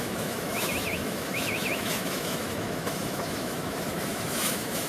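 Steady outdoor background noise with two quick runs of short high chirps from a small bird, about one and two seconds in.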